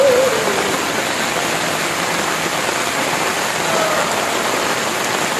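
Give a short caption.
Heavy rain pouring steadily.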